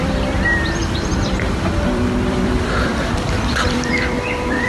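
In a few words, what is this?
bird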